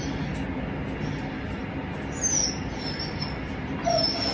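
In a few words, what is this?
animal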